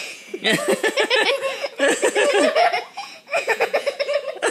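A child laughing hard: a high-pitched run of quick giggles, with a short break about three and a half seconds in.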